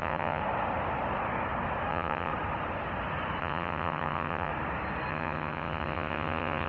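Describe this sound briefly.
Steady city street traffic noise from cars, vans and taxis in slow-moving traffic.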